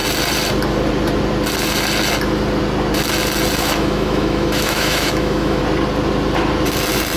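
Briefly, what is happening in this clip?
Stick arc welding on a steel exhaust pipe.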